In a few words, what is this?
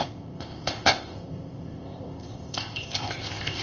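water pouring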